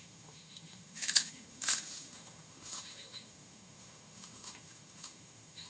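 A child biting and chewing kerupuk crackers: two loud crunches about one and a half seconds in, then fainter crunches as he keeps chewing.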